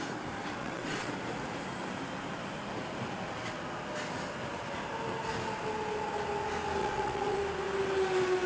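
London Underground Jubilee line 1996-stock train running alongside the platform, its wheels clicking a few times over rail joints. From about halfway its electric traction motors give a whine that slowly falls in pitch as the train slows.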